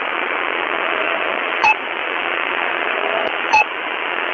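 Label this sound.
radio signal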